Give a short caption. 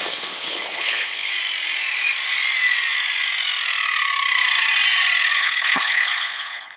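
An angle grinder cuts into a thin, soft steel plate with a loud, steady grinding noise.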